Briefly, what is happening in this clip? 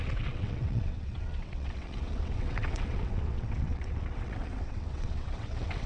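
Wind buffeting an action-camera microphone, mixed with the rattle and tyre noise of a mountain bike riding down a trail, with scattered sharp clicks.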